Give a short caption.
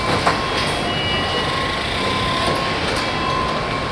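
Car assembly hall noise.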